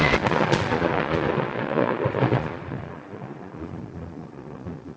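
Rushing, rumbling wind noise on the camera microphone from a wingsuit flight, fading out gradually to nothing.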